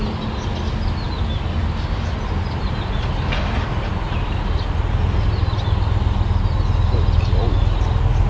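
Low, steady rumble of traffic on the elevated viaducts overhead, swelling toward the end, with faint scattered bird chirps.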